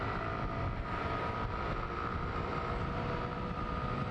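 Step-through motorbike engine running at a steady cruising speed, heard as an even whine that holds one pitch, over the low rumble of wind on the microphone while riding.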